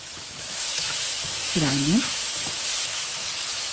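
Tomatoes, cilantro and green chili frying in oil in a non-stick pan, sizzling as a spatula stirs them. The sizzle grows louder about a second in, then holds steady.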